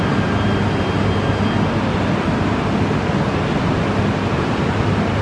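E3 series Shinkansen creeping forward at walking pace to couple with a waiting E2 set, giving a steady rumble and hiss with a constant low hum.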